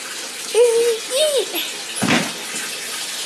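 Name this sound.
voice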